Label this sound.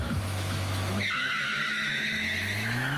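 car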